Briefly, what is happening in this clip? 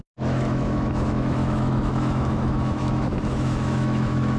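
Jon boat's motor running at a steady speed as the boat travels, a loud, even hum with a fixed pitch.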